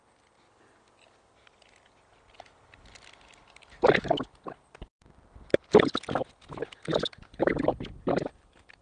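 Rustling, scraping and clicking as insulated pump wire and cable are handled and pulled at the well head. The sounds come in a cluster of irregular bursts starting about four seconds in and stopping shortly before the end.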